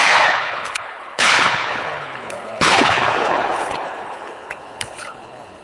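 Three shotgun shots fired at flushed pheasants, about a second and a half apart. Each is followed by a long echo that dies away over more than a second.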